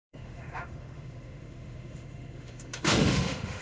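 A towed artillery howitzer firing a single round about three seconds in: one sudden, very loud blast whose low rumble dies away over about half a second, over a steady low background rumble.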